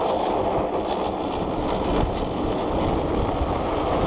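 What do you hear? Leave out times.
Wind rushing over the microphone and road noise from a gravity-powered speed trike rolling fast downhill on rough asphalt.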